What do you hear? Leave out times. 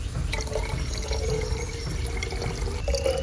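Chickens calling several times, with a steady low hum underneath.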